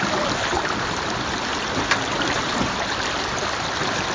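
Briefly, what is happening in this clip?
Steady rush of fast river current.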